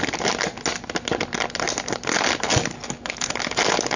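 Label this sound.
plastic bag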